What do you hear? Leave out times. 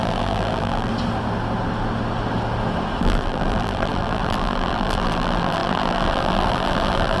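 Steady road and engine noise heard from inside a car driving on a busy expressway.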